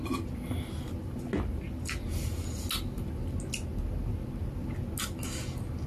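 Close-up mouth sounds of a person drinking from a small plastic bottle and swallowing: faint wet clicks and lip smacks, a handful of short sharp ticks, the loudest about halfway through.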